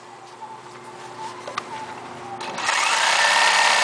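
Juki LZ-391 industrial zigzag sewing machine sewing a zigzag stitch through leather. A low steady hum is heard first, then about three seconds in the machine starts running at speed with a loud steady whir that climbs slightly as it gets going.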